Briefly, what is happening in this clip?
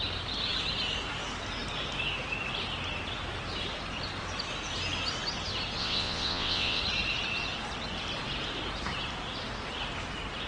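Creek water running steadily.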